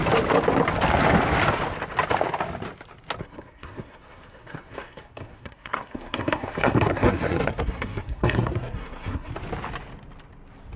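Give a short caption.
Cardboard boxes and packaging rustling and crackling as wire is pulled out from among them by gloved hands.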